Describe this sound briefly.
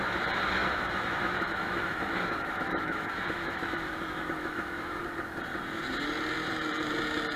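Dirt bike engine under way, heard from the rider's camera with wind rushing over the microphone.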